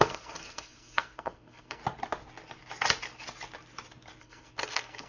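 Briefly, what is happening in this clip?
Hands opening a trading-card pack: the wrapper crinkling and tearing, with scattered short clicks and taps as the pack is handled.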